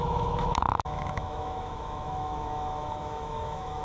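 Steady hum of a motor-driven sprayer pump running while dormant oil is sprayed through a hose gun, with a faint hiss of spray. A brief loud burst of noise comes just before a second in.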